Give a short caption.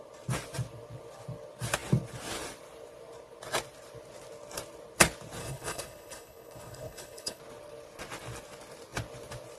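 Hands handling and working at a power bank's case and blue plastic end cap to pry it apart: irregular faint clicks, taps and scrapes.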